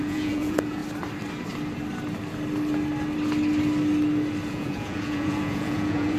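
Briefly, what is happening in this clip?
Steady low hum of supermarket refrigerated display cases.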